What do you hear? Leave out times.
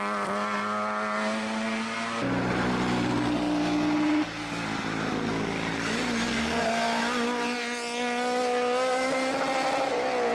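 Small Peugeot 106 rally car engines at full throttle, one car after another. Each engine note climbs with the revs and drops sharply at gear changes and lift-offs, and the sound switches abruptly several times from one car to the next.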